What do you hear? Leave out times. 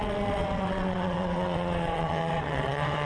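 Onboard sound of a Yamaha KT100 two-stroke kart engine at racing speed.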